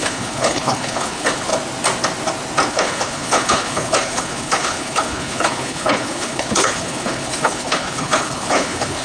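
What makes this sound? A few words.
wrench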